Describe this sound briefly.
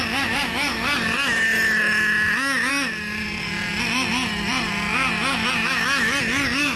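Nitro RC monster truck's small glow engine running and being throttled in repeated short revs, its pitch climbing and falling again and again as the truck drives, while the engine is being broken in.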